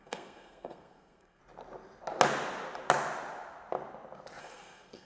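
Plastic drone frame parts knocking and clacking against a tabletop as they are handled, several separate knocks, the two loudest about halfway through.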